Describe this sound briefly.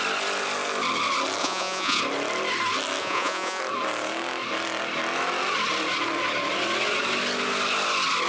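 A car doing donuts: its tires squeal and skid continuously on the asphalt while the engine revs up and down over and over.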